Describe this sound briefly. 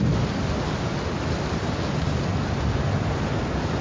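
Wind buffeting the microphone.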